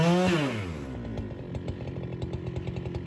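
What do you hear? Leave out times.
Husqvarna 395XP 94 cc two-stroke chainsaw on an Alaskan mill, running at full throttle through a log.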